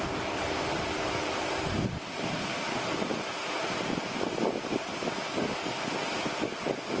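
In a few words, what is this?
wind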